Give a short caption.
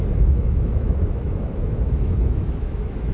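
Boeing 777-300ER's GE90 turbofan engines at takeoff power: a heavy low rumble on the takeoff roll. After liftoff a whine over the roar slowly falls in pitch as the jet climbs away.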